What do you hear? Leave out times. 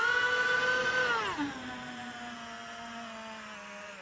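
FPV quadcopter's brushless motors and propellers whining steadily in flight, as heard from the quad itself.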